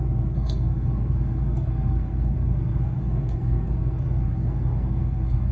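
Steady low room hum with a few faint ticks.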